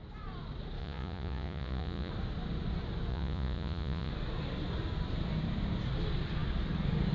Xinyi Rd., Shengang Township - Traditional market
Walking in the market, Traffic sound, Vendors, motorcycle